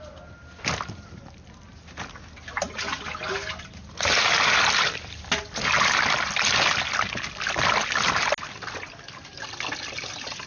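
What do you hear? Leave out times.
Water sloshing, splashing and dripping in a plastic bowl as raw pork intestines are washed by hand, coming in several loud bursts with quieter dripping between.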